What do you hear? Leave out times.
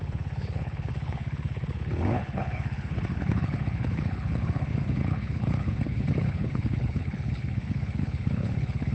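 Trials motorcycle engines running at low revs, with short blips of throttle as the bikes are turned on dirt.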